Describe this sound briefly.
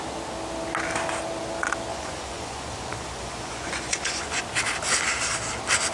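Scattered sharp clicks over a low steady hiss.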